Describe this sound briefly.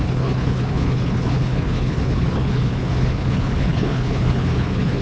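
Small skydiving plane's engine and propeller droning steadily at one low pitch, heard inside the cabin with wind rushing in through the open jump door.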